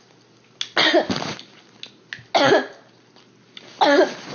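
A girl coughing hard: three loud, harsh coughs about a second and a half apart.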